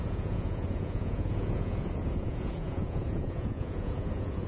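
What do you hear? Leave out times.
Wind rushing over the microphone of a moving scooter, a steady noise, with the scooter's small engine running underneath.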